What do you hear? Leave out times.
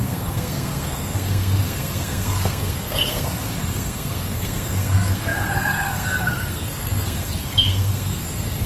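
Outdoor nature ambience: a distant rooster crows a few times and small birds give short, scattered chirps, over a steady hiss and low rumble.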